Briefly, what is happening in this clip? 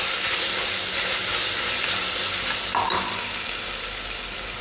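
Onions, slit green chillies and ginger-garlic paste sizzling as they fry in an aluminium pressure cooker, with a spatula scraping and clicking against the pot as they are stirred.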